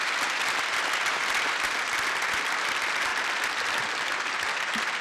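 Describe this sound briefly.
Sustained applause from an audience clapping, a dense, steady patter of many hands.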